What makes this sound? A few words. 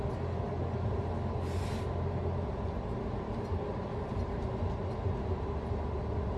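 background rumble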